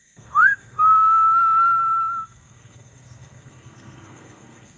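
A man whistling with his lips: a short rising note, then one long steady note held for about a second and a half.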